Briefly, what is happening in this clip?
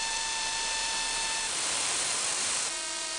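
Shortwave receiver audio in upper sideband on 28.600 MHz: a pulsed signal heard as a steady buzz of many evenly spaced tones.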